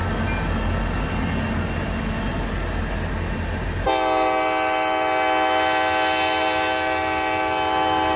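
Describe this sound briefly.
Freight train diesel locomotives passing close by: a steady, loud engine rumble with wheels on the rails and evenly spaced clicks.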